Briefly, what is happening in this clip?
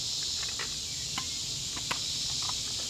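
Steady chorus of insects buzzing in summer woods, rising and falling in a regular pulse.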